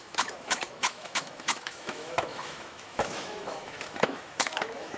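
Heavy knife chopping into coconuts in quick, sharp strokes, about three a second. There is a short gap about halfway through before the strokes resume.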